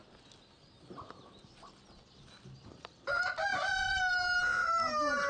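An Adler silver rooster crowing once, about halfway through: a single long crow of over two seconds whose pitch drops at the end.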